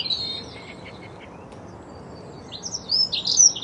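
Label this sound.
songbird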